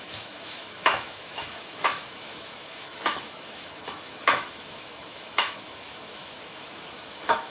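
Diced chicken and leek sizzling in a frying pan while a wooden spatula stirs them, with about six sharp knocks of the spatula against the pan at irregular intervals.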